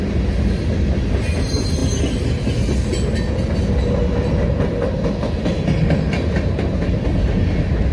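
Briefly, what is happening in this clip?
Freight train cars rolling past close by: a steady low rumble of steel wheels on rail with clickety-clack over the rail joints.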